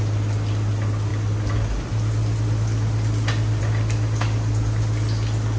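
Festivals (fried dumplings) frying in a shallow stainless steel pan of hot oil: faint crackling with scattered small ticks and clicks as they are turned with a fork, over a steady low hum.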